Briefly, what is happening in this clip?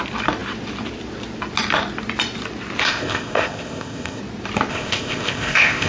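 A metal knife cutting a crispy-crusted pizza on a plate, the blade scraping and clicking against the plate in scattered, irregular strokes.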